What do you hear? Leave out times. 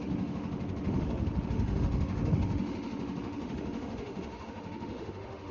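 An engine idling steadily, its hum holding one pitch, under an uneven low rumble that swells and fades.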